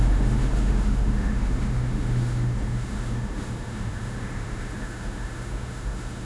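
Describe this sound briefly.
Electric hair clippers buzzing as they are run over a freshly shaved scalp to take the last stubble down to the skin.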